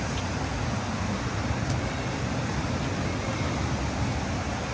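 Steady, even noise of river water flowing.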